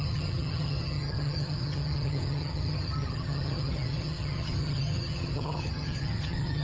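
Steady high-pitched drone of an insect chorus, with a low rumble underneath and a few faint short chirps; a single brief sharp sound about five seconds in.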